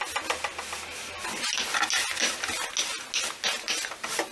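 Wooden rolling pin rolling out dough on a floured wooden board: a run of sharp clicks and knocks, faint at first and louder from about one and a half seconds in, coming about two to three times a second.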